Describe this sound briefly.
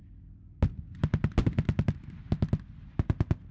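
Machine-gun fire in short rapid bursts, mixed with single shots.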